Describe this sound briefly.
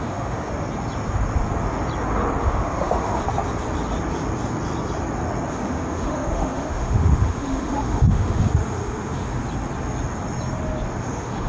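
Steady high-pitched insect chorus.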